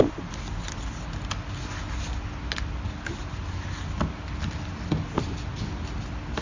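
Paper leaflets and card stickers being handled on plastic carrier bags: scattered light clicks, taps and rustles, with one sharper knock just after the start.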